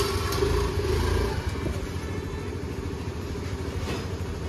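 Small scooter engine running at idle, a little louder for the first second and a half and then steady.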